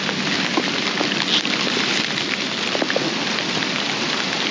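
Steady rain pattering: a dense hiss of small drops with scattered louder ticks.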